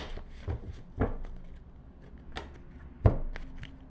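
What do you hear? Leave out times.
A deck of tarot cards being shuffled by hand.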